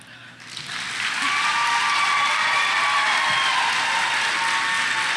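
Audience applauding at the end of a talk, swelling about half a second in and then holding steady.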